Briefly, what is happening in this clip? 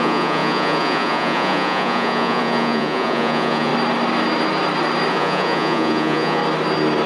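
Sanitaire SC679J upright commercial vacuum cleaner, fitted with a Vibra-Groomer II brush roll, running steadily as it is pushed over carpet, with a thin high whine over the motor and airflow noise.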